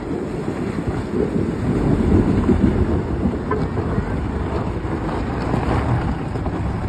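Mahindra Bolero SUV's diesel engine running under load as it drives through a shallow river crossing and climbs out over loose rocks, with water sloshing and stones crunching under the tyres. A few sharp knocks of stones come near the end.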